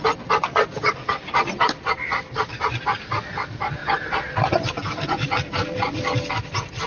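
A dog panting quickly and rhythmically, several breaths a second. A sharp click comes about one and a half seconds in, and a louder knock a little past halfway.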